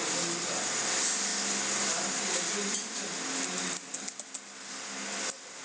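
Loud steady hiss of recording noise, with faint muffled voices underneath for the first few seconds and a few sharp clicks about four seconds in and again near the end.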